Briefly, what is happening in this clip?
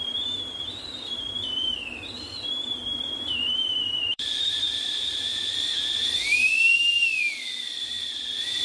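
Whistle indicator of a Wonderchef stainless-steel double-walled milk boiler sounding loudly and continuously as the water between its walls boils.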